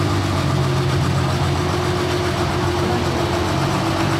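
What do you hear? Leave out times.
Diesel engine of a large container forklift running steadily as the machine reverses and turns with a loaded container on its forks.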